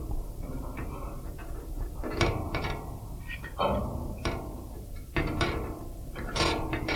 Oscar's Loop, Bentonville, Arkansas, USA - Coler Fence
Recording from 2 contact mics attached to wire fence just off Oscar's Loop Trail in Coler Mountain Bike Preserve.